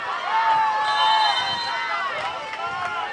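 Several people shouting and cheering at once on a soccer field, long overlapping yells that are loudest about half a second in.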